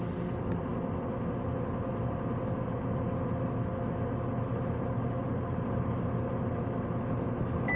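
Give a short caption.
Microwave oven running with a steady electrical hum while heating a mug of water.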